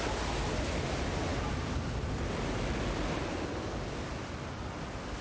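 Loud, steady rush of tornado wind with no separate crashes, slowly easing off toward the end.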